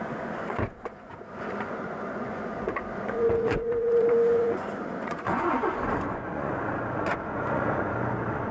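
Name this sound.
truck engine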